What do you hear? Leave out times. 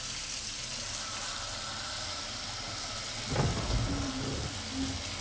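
Water running from a bathroom sink tap into the basin.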